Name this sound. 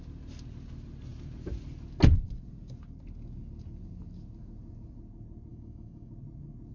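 car door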